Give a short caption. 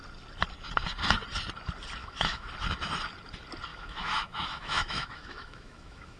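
Sloshing and splashing of feet wading through shallow water, heard muffled through a waterproof action-camera housing, with many short knocks and scrapes of the housing being handled.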